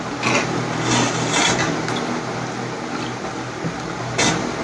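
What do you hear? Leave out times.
Crisp panipuri shells cracking and crunching as they are broken open and eaten: a handful of short, sharp crackles.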